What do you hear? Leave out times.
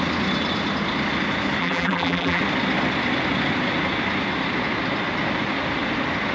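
Steady city traffic noise, with a coach bus's engine passing close by.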